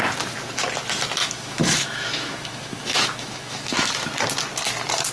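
Tabletop handling noises: a sharp click just after the start and another near two seconds, then soft rustling and light scattered taps as things are moved about by hand.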